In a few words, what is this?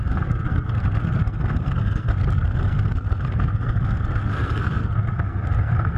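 wind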